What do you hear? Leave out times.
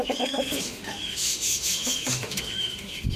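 Domestic chickens, a rooster and a hen, clucking, with many short high chirps throughout and occasional low thumps.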